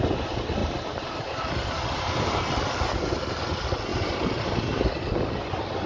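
A motorcycle running steadily at low riding speed, with an even rumbling noise of engine and travel.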